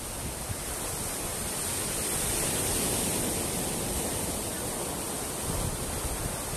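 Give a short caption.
Small surf breaking and washing over a sandy, rocky beach: a continuous rush of waves that slowly swells and eases, with wind rumbling on the microphone.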